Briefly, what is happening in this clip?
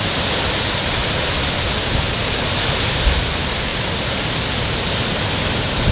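Ocean surf crashing over rocks and into tide pools: a steady rush of churning, foaming water.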